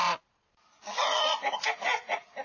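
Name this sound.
goose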